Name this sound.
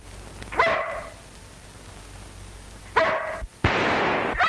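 dog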